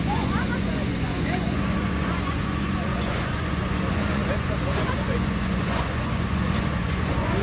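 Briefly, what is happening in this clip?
A fire engine running steadily with a low engine hum.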